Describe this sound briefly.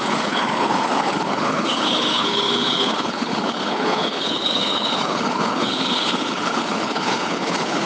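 Din of dense city road traffic around a motorcycle in a jam: a steady mix of engines, with several short, high-pitched horn beeps.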